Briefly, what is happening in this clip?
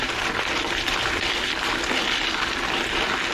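Mountain bike being ridden along a dirt trail.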